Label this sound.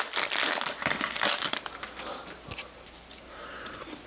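pack wrapper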